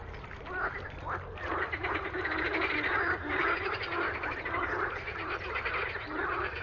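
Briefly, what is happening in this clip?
A chorus of water frogs croaking, their paired white vocal sacs inflated at the sides of the head.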